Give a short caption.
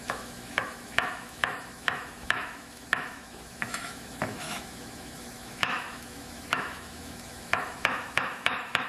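Chef's knife chopping brown mushrooms on a wooden cutting board.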